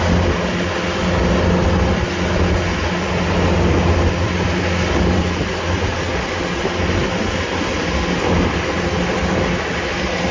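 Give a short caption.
Kubota DC105X combine harvester running steadily as it works: a low, continuous engine drone with machinery noise over it.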